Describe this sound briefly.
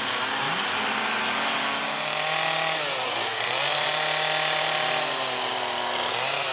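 Two-stroke petrol carving chainsaws running and cutting into wood, the engine pitch rising and falling as the throttle is opened and eased off with each cut. More than one saw is heard at once.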